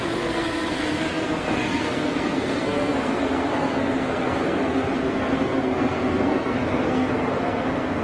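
A train running, its steady rumble carrying a whine of several tones that slowly drops in pitch.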